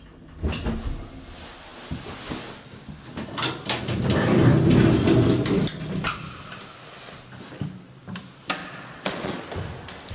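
Elevator car's folding metal gate of vertical bars being pulled open by hand: a long rattling, scraping slide about three and a half to five and a half seconds in, with sharp clicks and clanks of the gate and latch before and after.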